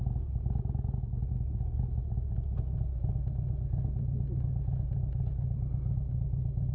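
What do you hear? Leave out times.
Harley-Davidson Street Glide's V-twin engine running steadily at low revs, without revving.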